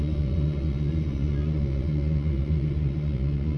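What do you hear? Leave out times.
Steady low roar of a jet airliner cabin on approach: engine and airflow noise with a faint steady whine above it, unchanging throughout.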